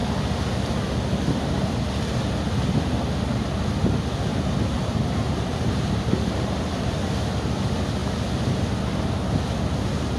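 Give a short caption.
Steady rushing and splashing of a boat's wake churning river water, with wind buffeting the microphone.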